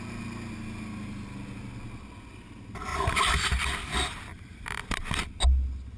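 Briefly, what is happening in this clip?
ATV engine running at low speed, its pitch falling and its sound fading as the quad slows to a stop.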